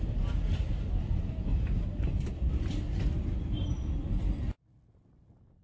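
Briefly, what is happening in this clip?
Passenger train coaches rolling past close by, a loud continuous rumble of wheels on rail with clacks and brief wheel squeals.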